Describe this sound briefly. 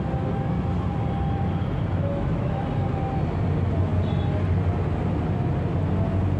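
Steady low background rumble with no pauses, with faint thin high calls or chirps now and then over it.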